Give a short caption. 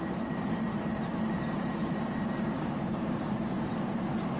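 Newag Impuls electric multiple unit at a platform.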